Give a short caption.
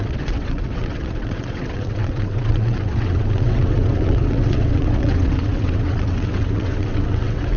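Steady rain falling in a city street.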